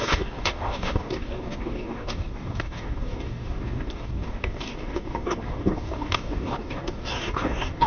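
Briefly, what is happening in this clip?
Close-up chewing of a mouthful of rice eaten by hand.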